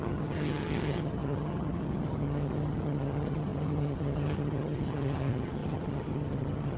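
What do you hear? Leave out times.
Chevrolet K5 Blazer's engine revving hard in soft sand.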